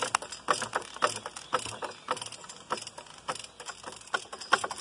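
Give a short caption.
Ratcheting tree jack being pumped by hand.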